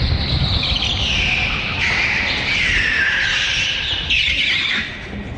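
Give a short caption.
Kart tyres squealing on a smooth, polished indoor track floor through a run of corners: several long squeals, most sliding down in pitch, over the low drone of the kart's engine.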